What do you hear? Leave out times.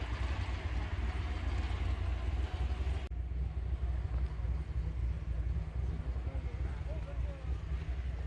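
Indistinct voices of people talking over a strong, steady low rumble, with the sound changing abruptly a few times.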